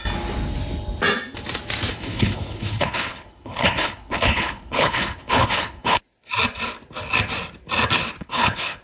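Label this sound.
water tap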